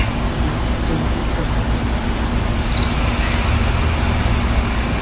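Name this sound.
insect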